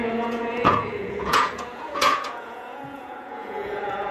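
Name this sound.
cooking pot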